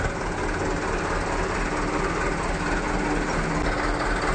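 Mitsubishi Canter dump truck's diesel engine running steadily while the hydraulic hoist tips up the newly fitted dump body.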